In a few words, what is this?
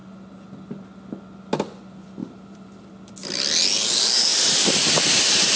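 welding; angle grinder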